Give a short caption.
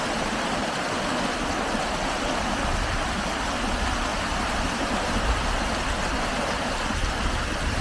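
Steady rushing of flowing water.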